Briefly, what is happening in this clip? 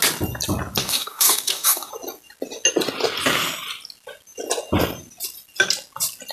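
Chewing and eating sounds of rice and curry eaten by hand, heard as a run of short, irregular mouth clicks and smacks.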